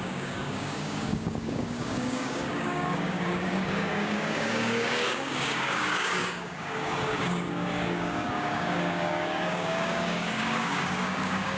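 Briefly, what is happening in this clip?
Cars lapping a road-racing circuit, several engines running hard and overlapping as they accelerate and shift through the corners.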